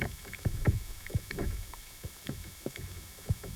Filotas, Greece - Frozen water
-A soundscape
-A photo of the place
-Write the exact location and some infos about you
And we will post it ASAP
Περιφέρεια Δυτικής Μακεδονίας, Αποκεντρωμένη Διοίκηση Ηπείρου - Δυτικής Μακεδονίας, Ελλάς, 22 January